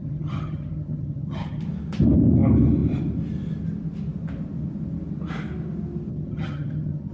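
A man's hard breathing, short sharp exhales every second or so, as he works through burpee-style exercises. A single loud thud comes about two seconds in.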